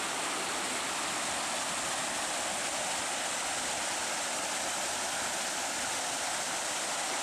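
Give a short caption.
Fast, muddy floodwater rushing and churning past brush and debris, a loud steady rush of water.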